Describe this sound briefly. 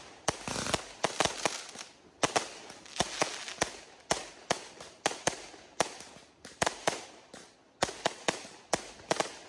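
Fireworks barrage.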